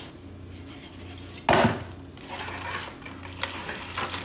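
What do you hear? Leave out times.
A cardboard box being cut open and unpacked by hand: a blade slitting the packing tape, flaps being folded back and the contents pulled out, in scattered scrapes, taps and rustles.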